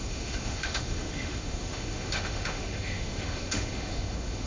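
A few sharp, separate metallic clicks of hand tools against a van's front brake hub and bracket, four in all, over a steady low rumble.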